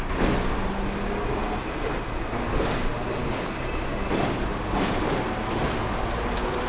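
Busy city street traffic, a dense steady noise of vehicles passing.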